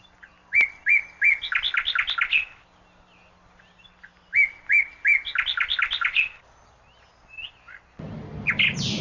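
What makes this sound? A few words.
bird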